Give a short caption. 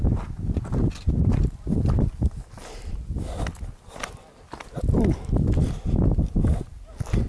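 Footsteps on a rocky mountain trail with irregular gusts of wind rumbling on the microphone.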